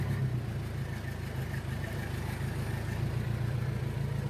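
JCB backhoe loader's diesel engine running steadily, heard from the operator's seat, with a slight shift in its low note just under a second in.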